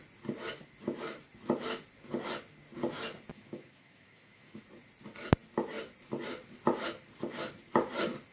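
Kitchen knife chopping soaked, softened dried figs on a wooden cutting board: a run of cuts, two or three a second, with a short pause around the middle and one sharp click. The chopping stops near the end.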